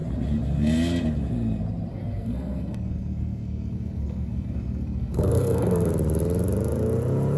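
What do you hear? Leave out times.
Rally car engines running steadily, with cars revving and pulling away hard several times; the loudest run-off.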